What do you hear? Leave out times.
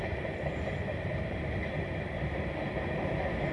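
Freight cars of a CSX freight train, tank cars among them, rolling past on the rails.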